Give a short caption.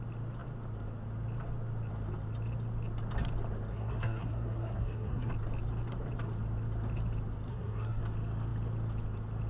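Steady low engine drone heard from inside a 4x4's cabin at crawling speed on a rough trail, with scattered clicks and rattles from loose items and the rocky ground.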